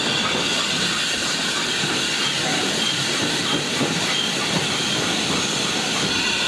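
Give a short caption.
Steam locomotive running.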